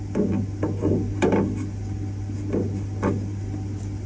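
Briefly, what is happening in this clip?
Handling noise from a metal switch module (line card) being picked up and lined up with its slot in an HP ProCurve switch chassis: a series of short knocks, clatters and rubs of metal and circuit board. A steady low hum runs underneath.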